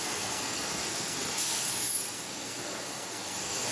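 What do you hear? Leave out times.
A Techne Twin 400 extrusion blow moulding machine and its bottle conveyor running.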